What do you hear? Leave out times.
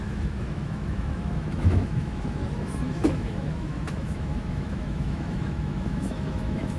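Boeing 787 cabin ambience during boarding.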